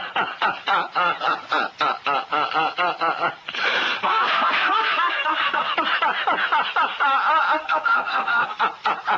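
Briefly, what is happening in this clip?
Sustained laughter.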